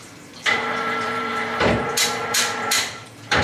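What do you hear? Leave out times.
CNC lathe running.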